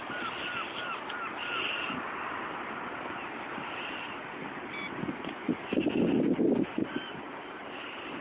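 Wind buffeting the microphone as a steady rushing noise. A quick run of about six short calls sounds early on. About six seconds in comes a loud cluster of knocks and rustling lasting about a second.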